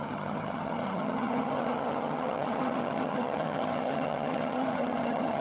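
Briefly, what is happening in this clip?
Fendt 936 Vario tractor's six-cylinder diesel engine running under load while pulling an eight-furrow reversible plough through the soil.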